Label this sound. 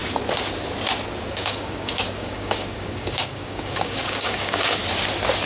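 footsteps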